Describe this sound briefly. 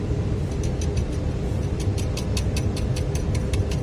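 Electric arc welding on a cracked forklift tilt-cylinder mount.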